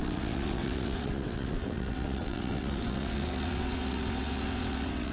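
Dirty Hand Tools 800-watt inverter generator's small engine speeding up over about two seconds as it takes the load of a hair dryer plugged into it, then running steady under that load.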